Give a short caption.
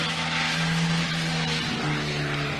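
A sports car's engine running at speed as the car drives by, with road and wind noise.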